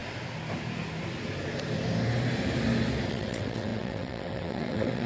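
Engine and road noise of a moving passenger vehicle heard from inside its cabin, a low engine hum under a steady rush that grows louder about two seconds in.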